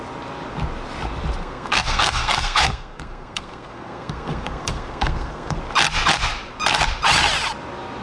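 Hand ratchet clicking in two bursts of rapid clicks, each about a second long, a few seconds apart, as a socket wrench works the valve-cover bolts off the engine's cylinder head.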